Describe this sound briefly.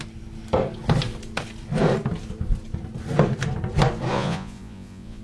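Metal cake tin and its lid being handled and opened on a plastic cutting board.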